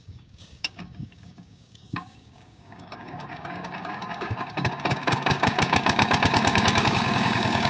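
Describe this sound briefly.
Lister-type single-cylinder diesel engine driving an irrigation water pump.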